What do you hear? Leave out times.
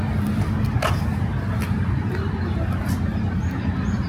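Steady low hum of motor-vehicle engines from road traffic.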